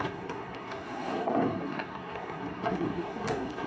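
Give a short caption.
Tie-down straps being pulled tight and buckled over canoes on car roof racks: scattered clicks and knocks of buckles and webbing against the hulls, with a few short scraping sounds.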